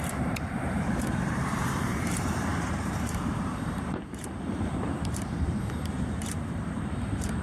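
Steady, distant engine rumble of a twin-engine airplane on its landing approach. A single sharp click sounds about four seconds in, and faint ticks come through now and then.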